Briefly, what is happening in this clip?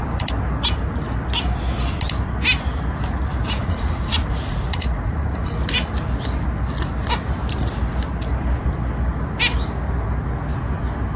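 Caged zebra finches calling: a scatter of short, sharp chirps and clicks.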